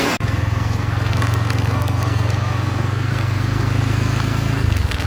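For about a second, a flooded river rushes. Then a motorcycle engine runs steadily as the bike rides along a dirt track, its note dropping once near the end.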